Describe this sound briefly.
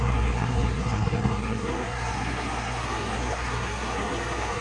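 Tadano GR300XL-1 crane's Cummins QSB5.9 turbocharged diesel engine running steadily.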